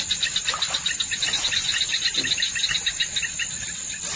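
Night insect chorus: a rapid, evenly pulsing high trill, about eight pulses a second, that fades out about three seconds in, over a steady high-pitched insect whine.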